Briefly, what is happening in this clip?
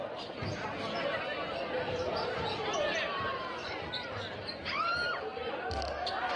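Basketball game in a gymnasium: a packed crowd's chatter and shouts over a basketball bouncing on the hardwood court.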